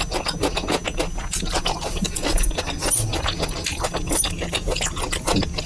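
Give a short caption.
A person chewing a slice of raw tomato close to a clip-on microphone: a rapid run of wet mouth clicks and smacks.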